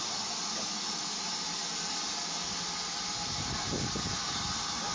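GWR 56xx-class 0-6-2 tank locomotive No. 5619 letting off steam in a loud, steady hiss, with a low rumble about three and a half seconds in as it moves alongside the platform.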